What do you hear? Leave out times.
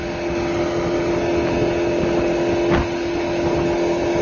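Outboard motor running at high speed, a steady drone with a held whine, driving the boat across the lake.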